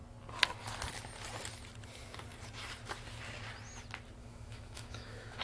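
Picture book being handled and its pages turned: a sharp click about half a second in, then faint paper rustling and small clicks.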